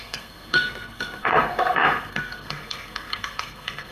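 Metal spoon stirring in a small glass bowl, clicking against the glass in quick irregular taps, with two louder, scraping strokes near the middle; it is mixing ammonium bicarbonate into milk.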